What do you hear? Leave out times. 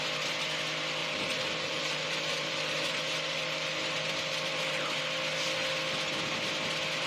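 Liquid-cooled engine of a Challenger light-sport aircraft running at low power, over a steady hiss.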